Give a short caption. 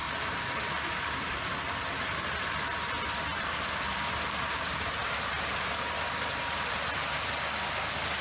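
Water sheeting down a grooved stone waterfall wall and foaming fountain jets splashing into the pool: a steady rushing, splattering hiss.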